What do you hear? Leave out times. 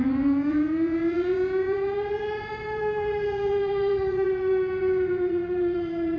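Civil-defense warning siren winding up.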